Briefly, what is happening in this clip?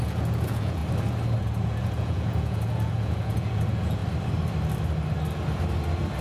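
Karosa C954E intercity bus driving, heard from inside at the front: a steady low engine and road drone, with a few faint clicks and rattles.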